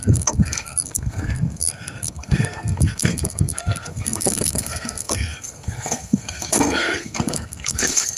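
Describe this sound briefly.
Loose metal parts on a bike rattling and clinking irregularly, with low thumps and rumble, as the bike jolts over rough ground.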